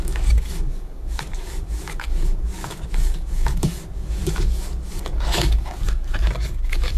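Food-preparation handling sounds: irregular rubbing, scraping and light taps, over a steady low rumble.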